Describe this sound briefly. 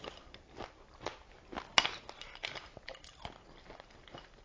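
A person chewing a mouthful of fresh berries in coconut water, with irregular wet crunches and mouth clicks.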